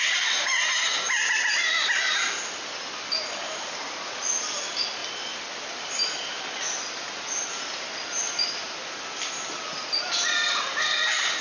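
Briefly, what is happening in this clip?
A group of Kenya coast dwarf galagos calling.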